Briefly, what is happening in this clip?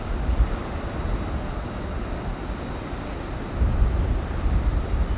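Wind buffeting the microphone outdoors.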